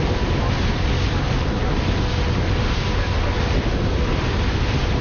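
Wind buffeting the microphone and water rushing past a glass-bottom boat under way, with a faint steady hum underneath.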